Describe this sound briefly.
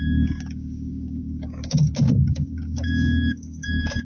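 Car engine idling.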